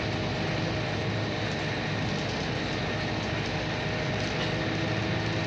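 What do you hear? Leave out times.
Cabin noise inside a moving Zhong Tong articulated city bus.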